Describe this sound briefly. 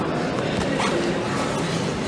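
Indistinct voices calling out now and then over the steady background noise of a large hall, with a few brief knocks.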